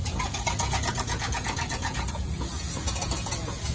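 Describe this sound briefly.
Beaten egg sizzling and crackling in hot oil in a wok, over a gas wok burner running with a steady low rumble. A few sharp clicks of the metal ladle against the wok come later, as the egg is stirred.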